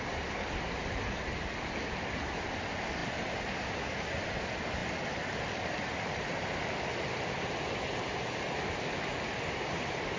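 Mountain creek rushing over a rocky bed, a steady, even roar of water.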